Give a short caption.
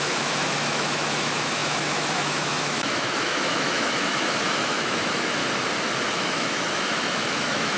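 Steady, loud rush of falling water from a large waterfall pouring in a broad curtain.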